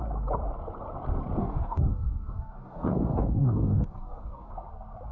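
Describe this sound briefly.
A splash into the water.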